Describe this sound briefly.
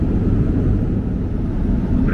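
Steady low rumble of a Boeing 787-8 airliner's cabin in flight, its engine and airflow noise heard from inside the cabin.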